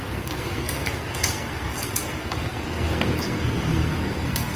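Spoons tapping and scraping against ceramic bowls during a meal: scattered soft clicks at uneven intervals over a low room hum.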